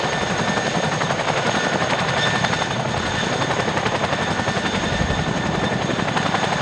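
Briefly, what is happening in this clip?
CH-47 Chinook tandem-rotor helicopter hovering low: a continuous rapid rotor chop under a steady high turbine whine, holding level throughout.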